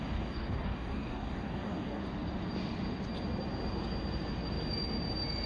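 Train running on the station tracks: rumbling rail noise with a high, steady wheel squeal that grows loudest about five seconds in.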